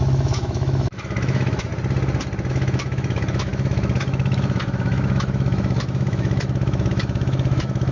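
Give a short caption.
Small stationary engine running steadily, driving a grain thresher through long flat belts as barley straw is fed into the threshing drum.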